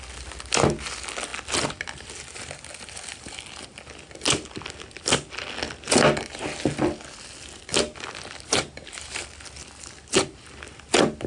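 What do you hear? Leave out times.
Slime mixed with foam beads being stretched, pulled apart and squeezed by hand. Dense sticky crackling and tearing comes first.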